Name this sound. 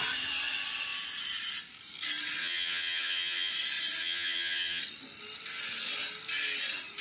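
power tool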